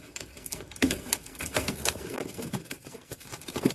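Flexible aluminium foil dryer vent duct crinkling and crackling with quick, irregular clicks as hands work it onto the dryer's exhaust outlet.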